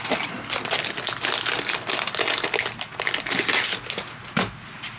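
Baseball cards being handled on a tabletop: a quick run of crinkling, rustling scrapes, then one sharp snap about four and a half seconds in, the loudest sound.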